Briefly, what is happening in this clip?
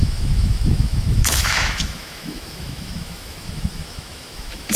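Single shots from two .22LR bolt-action rifles, a Savage B22 Precision and a Vudoo V22, fired one at a time at irregular intervals, about seven sharp cracks in all.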